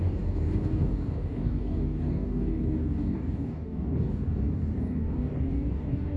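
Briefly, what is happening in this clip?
Alexander Dennis Enviro 200 MMC single-deck bus heard from inside the saloon while under way: a steady low engine and drivetrain drone whose pitch slowly rises and falls as the bus speeds up and slows.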